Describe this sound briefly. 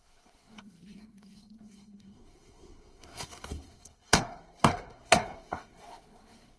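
Food-preparation sounds on a wooden board: scattered sharp knocks.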